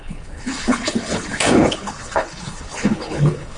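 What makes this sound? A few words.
mortar and pestle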